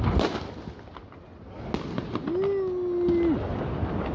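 New Year's Eve fireworks and firecrackers going off in a street: sharp bangs about half a second in, around two seconds, and at the end, with crackling between. In the middle a steady held tone sounds for about a second.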